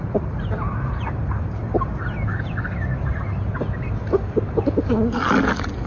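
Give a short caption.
Hens and a rooster clucking and chirping softly while they peck and feed.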